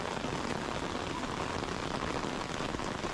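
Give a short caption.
Heavy rain pouring down steadily, a dense, even patter of drops.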